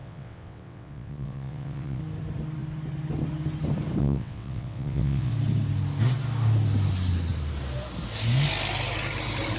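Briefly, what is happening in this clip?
Turbo-diesel race trucks passing through a corner.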